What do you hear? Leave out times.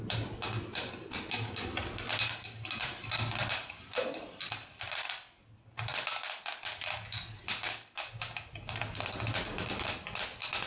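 Mustard seeds popping in hot oil in a pan, at the tempering stage when the oil is hot enough.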